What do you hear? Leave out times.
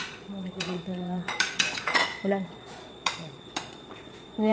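Metal serving spoons clinking against ceramic bowls and a metal rice pot as the dishes are handled: a scattered series of sharp clinks.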